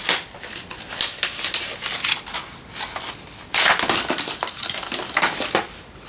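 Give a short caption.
Crinkling and rustling of packaging with sharp clicks and snaps as an eyeshadow palette is unwrapped and opened.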